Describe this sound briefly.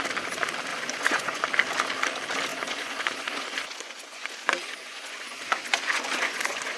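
Mountain bike rolling along a dirt and gravel trail: tyres crunching over the ground, with frequent sharp clicks and rattles from the bike.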